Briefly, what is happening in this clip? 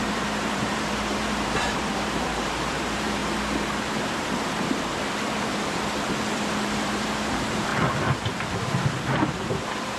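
Menzi Muck spider excavator running steadily: an even hum under a loud rushing noise.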